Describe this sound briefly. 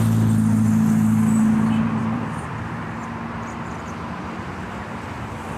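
Street traffic noise.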